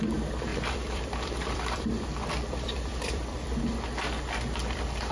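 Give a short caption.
Whole cooked crawfish being taken by hand from a plastic tray and dropped into a pot of seafood-boil liquid: irregular soft plops and wet squishy handling, with shells clicking against the tray.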